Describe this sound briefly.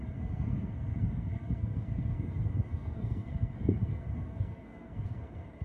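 An uneven low rumbling noise runs throughout, with a faint steady high whine held over it.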